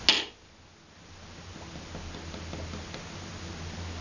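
A single sharp click a fraction of a second in, then quiet room tone with a steady low hum.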